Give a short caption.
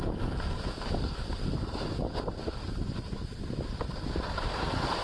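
Wind buffeting a phone microphone during a downhill ski run, a steady low rumble, with the skis hissing and scraping over groomed snow.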